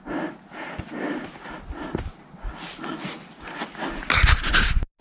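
A hiker's faint breathing on a steep climb, in short repeated breaths, with a louder rustling, crunching burst near the end before the sound briefly cuts off.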